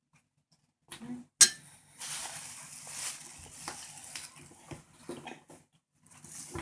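Small hard plastic capsules clicking and knocking on a tabletop, with one sharp click about a second in, and scratchy handling noise between the knocks.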